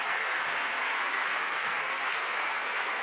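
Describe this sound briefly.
Large audience applauding steadily, a dense, even sound of many hands clapping.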